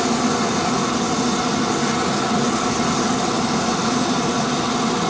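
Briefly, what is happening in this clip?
Caledonian Railway No. 123 steam locomotive standing with steam hissing steadily, with no exhaust beats.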